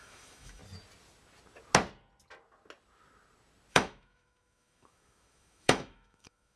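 Meat cleaver chopping down hard on a wooden cutting board: four loud whacks about two seconds apart, with a few lighter knocks between them.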